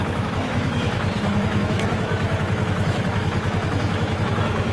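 A vehicle engine running steadily, a low, rapid throb with road or wind noise over it.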